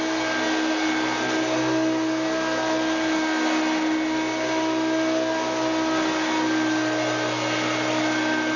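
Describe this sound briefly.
Hoover Turbopower U1050 upright vacuum cleaner running, pushed back and forth over carpet; its motor gives a steady, even whine.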